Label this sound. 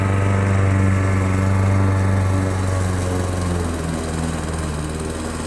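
lawn mower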